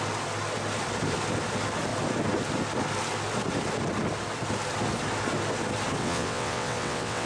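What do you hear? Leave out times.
River pusher tug's diesel engines running steadily, with the rushing hiss of its propeller wash churning the water at the stern.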